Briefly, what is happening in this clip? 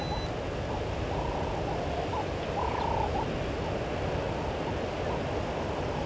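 Outdoor ambience of steady wind rumble on the microphone, with scattered faint bird calls.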